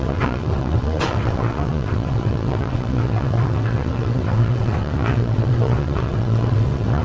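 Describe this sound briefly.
LG DLE7300WE electric clothes dryer tumbling a load of bed linens: a steady low motor-and-drum hum with scattered, irregular light clicks and taps as the load turns over in the drum.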